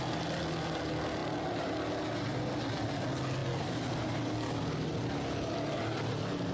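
Pack of Sportsman dirt modified race cars running laps on a dirt oval: several engines at differing pitches layered into one steady drone.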